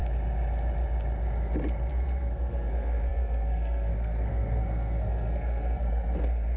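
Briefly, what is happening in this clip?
Steady low underwater rumble of a camera being towed through the water, with the towing boat's engine hum carried through the water as a few steady tones above it. Scattered faint clicks throughout.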